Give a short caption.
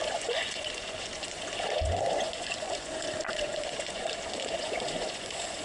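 Water heard through a submerged camera: muffled gurgling and sloshing with faint crackles.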